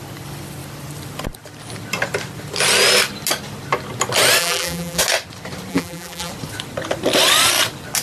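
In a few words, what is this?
power screwdriver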